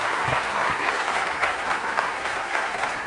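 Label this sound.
applause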